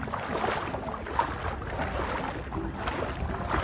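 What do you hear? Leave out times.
Shallow seawater splashing and sloshing around people wading and swimming, a ragged noisy wash with frequent small splashes.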